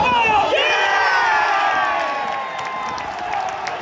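Football crowd shouting and cheering from many voices at once, loudest at the start and fading over the following seconds.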